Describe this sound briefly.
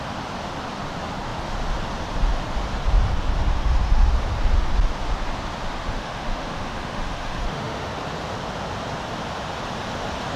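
Steady wash of Lake Michigan waves breaking along a rocky jetty.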